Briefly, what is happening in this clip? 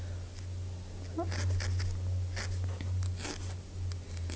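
Barbed felting needle poking repeatedly through wool into a foam felting pad, giving soft scratchy pokes at an uneven pace over a steady low hum.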